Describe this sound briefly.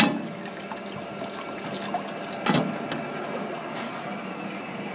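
Water running and splashing into the stainless steel tray of a filling machine over the machine's steady motor hum.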